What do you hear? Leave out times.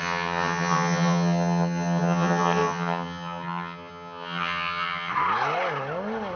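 Hill-climb race car's engine revving hard, its pitch climbing and dropping again and again through gear changes and lifts, with tyres squealing and skidding as it slides through the bends, leaving tyre smoke.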